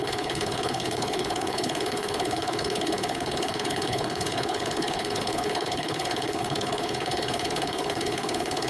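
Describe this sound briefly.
Film projector running, its film transport making a steady, even mechanical clatter with a constant hum.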